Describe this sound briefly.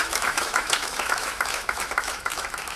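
Audience and cast applauding.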